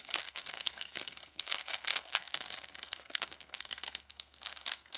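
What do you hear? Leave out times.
A foil Pokemon VS booster pack wrapper crinkling and tearing as it is pulled open by hand, in a continuous crackle with sharper rips now and then.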